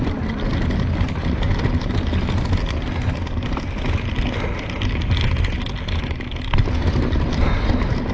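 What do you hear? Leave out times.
Bicycle being ridden, heard from on the bike.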